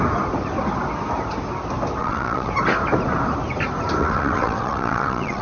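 A large flock of chickens clucking and chattering together as one steady mass of calls, with a few single calls standing out now and then.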